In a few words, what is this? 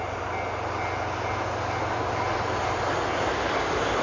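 freight train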